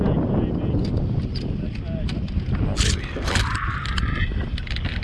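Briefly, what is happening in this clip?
Wind buffeting the microphone and choppy waves slapping against a bass boat's hull in rough water, with frequent sharp knocks throughout.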